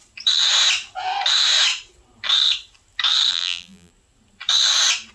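Male cockatiel hissing at being handled, a run of about five short raspy hisses roughly a second apart.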